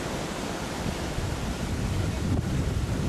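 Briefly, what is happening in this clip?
Wind buffeting the microphone over the steady wash of surf breaking on the shore.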